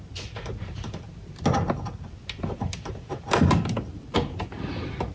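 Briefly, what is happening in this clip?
Pliers gripping and working an old plastic wiring plug loose from the lighting control module in a 1987 Mercedes W124's relay box: scattered light plastic clicks and ticks.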